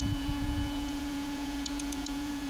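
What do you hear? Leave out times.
TEP70 diesel-electric locomotive's engine running with a steady drone.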